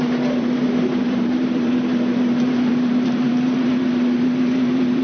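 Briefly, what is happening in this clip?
Volvo B10BLE bus's six-cylinder diesel engine heard from inside the cabin.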